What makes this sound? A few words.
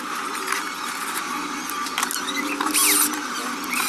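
cordless drill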